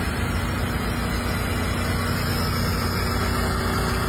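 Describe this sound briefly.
Semi truck's diesel engine idling steadily: an even low rumble with a constant hum, slowly getting a little louder.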